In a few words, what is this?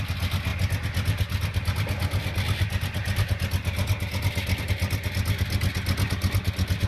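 car engine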